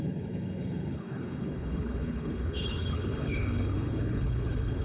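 Steady low rumble of street traffic, with a few faint short high tones about three seconds in.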